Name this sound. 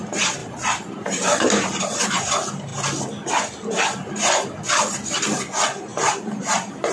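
spatula stirring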